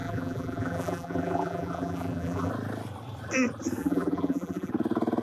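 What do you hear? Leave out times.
Suzuki DRZ400's single-cylinder four-stroke engine running under way on a sandy trail.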